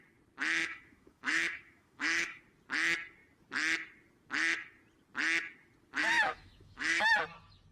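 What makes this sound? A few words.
duck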